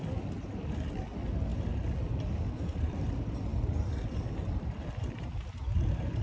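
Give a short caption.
Wind rumbling on the microphone of a moving bicycle.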